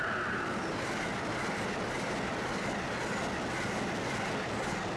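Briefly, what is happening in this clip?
Amtrak ACS-64 electric locomotive and its coaches passing at speed.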